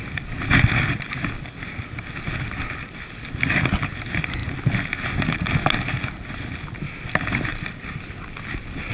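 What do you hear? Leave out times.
Skis swishing and scraping through deep powder snow, the sound swelling and fading with each turn, with two sharp clicks late on.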